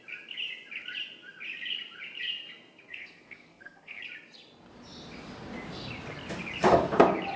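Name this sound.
birds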